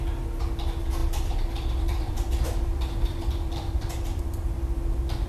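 Steady low hum of background noise with a constant faint tone, and a few faint clicks scattered through.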